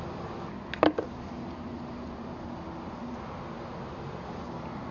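A single sharp snip of scissors closing on a long-bean stem, a short click with a brief ring, about half a second in, over a steady low background hum.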